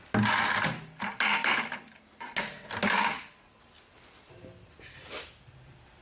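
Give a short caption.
Stainless steel honey strainer handled and set down on a plastic bucket.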